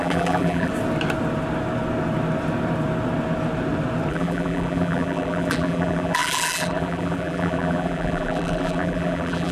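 Metal ladle stirring a large aluminium stockpot of braising liquid, knocking lightly against the pot, with a loud brief clatter of metal on metal about six and a half seconds in. A steady hum runs underneath.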